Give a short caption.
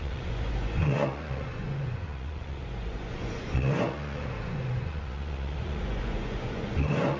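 Mercedes-AMG S 63's 5.5-litre twin-turbo V8 revved in repeated blips while stationary, each rev falling away with sharp pops and crackles from the exhaust. The pops come from a pop-and-crackle engine tune on the stock exhaust.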